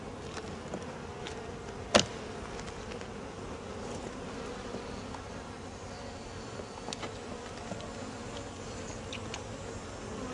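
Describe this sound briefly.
Honey bees humming steadily around an open hive: the even hum of a calm colony. A few sharp clicks of the hive tool and wooden frames cut through it.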